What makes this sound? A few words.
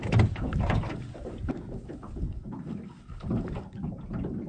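wind and water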